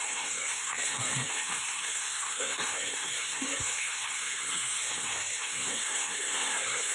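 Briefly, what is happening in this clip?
Hot oil sizzling steadily in a pan as whole spices, onion and masala fry.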